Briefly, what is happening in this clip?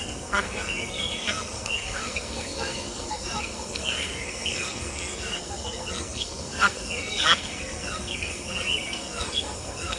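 A brood of ducklings peeping continually in short high chirps, with a few low calls from the adult birds over a steady low rumble.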